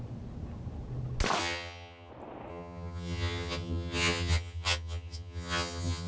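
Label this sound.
rifle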